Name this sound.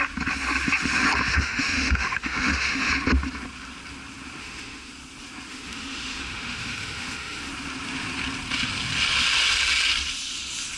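snow scraping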